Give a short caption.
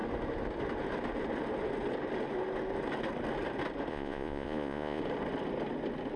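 Razor electric go-kart driving on concrete.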